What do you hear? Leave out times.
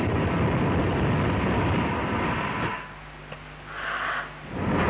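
Breath blown steadily into a close microphone, making a loud rumbling wind noise.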